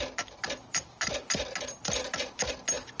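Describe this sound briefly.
Tomahawk blade shaving a wooden stick to a point: a quick run of sharp cuts that peel off curled shavings.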